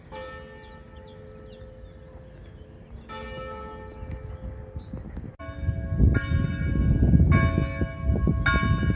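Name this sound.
church bell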